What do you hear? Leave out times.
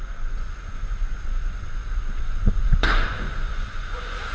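Wind rumbling on an action camera's microphone.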